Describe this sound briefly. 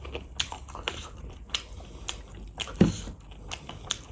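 Close-miked eating of spicy chicken feet and rice by hand: wet chewing and biting, with frequent sharp crunches and mouth clicks in an irregular run.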